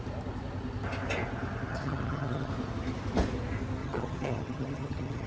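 A vehicle engine idling steadily, a low rumble, with a few sharp clicks about a second apart early on and one more in the middle.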